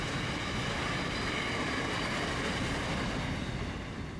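Wagons of a steel freight train rolling along the track, a steady rumble with wheel-on-rail noise that fades over the last second or two as the end of the train draws away.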